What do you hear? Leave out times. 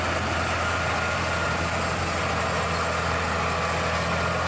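Heavy Scania road-train truck's diesel engine running steadily as it pulls two loaded side-tipper trailers: an even, low drone with a wash of road and engine noise that does not change.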